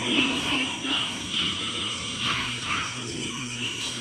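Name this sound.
animal calls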